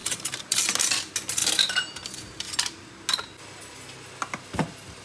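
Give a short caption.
Stainless steel kitchen utensils and measuring cups clinking and rattling against each other as a hand rummages through a crowded plastic utensil basket: a quick string of sharp metallic clinks with short ringing.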